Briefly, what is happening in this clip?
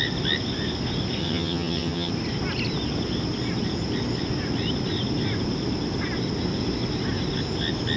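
Natural outdoor ambience: insects keep up a steady, high-pitched drone, while birds call in runs of quick repeated chirps that come and go, over a low, even background rumble.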